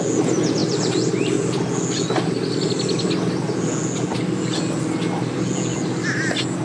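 Birds calling over a steady low engine hum: short high chirps repeat about once a second, with quick runs of chattering calls in between.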